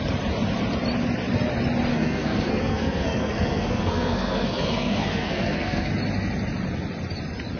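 Steady vehicle engine hum with road and wind noise, heard from a moving car, with a slow falling whoosh about four and a half seconds in.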